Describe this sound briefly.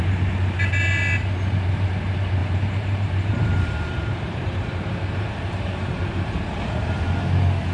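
Hitachi rigid haul truck's diesel engine running with a steady low drone.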